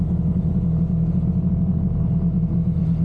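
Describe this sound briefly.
Yamaha NMax scooter's single-cylinder engine running under way at a steady pitch.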